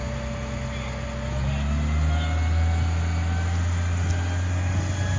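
Mobile crane's engine running under load as it hoists a rooftop air-conditioner unit; its note rises and grows louder about one and a half seconds in, then holds steady.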